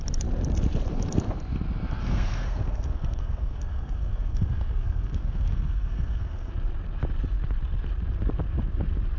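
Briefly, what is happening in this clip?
Wind rumbling on the microphone of a moving bicycle.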